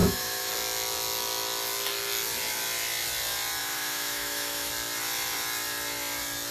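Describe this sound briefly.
Electric dog grooming clippers running steadily as they shave through a heavily matted coat, a constant motor hum.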